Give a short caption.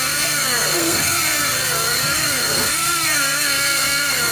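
Air-driven pilot-ladder reel motor running under load as the ladder is heaved up, its whine wavering up and down in pitch over a steady hiss. Its air pressure is too weak for it to haul the ladder alone.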